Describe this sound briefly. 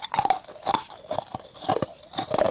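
Ice being bitten and chewed: a fast, continuous run of sharp crunches as frost-coated ice discs break up between the teeth.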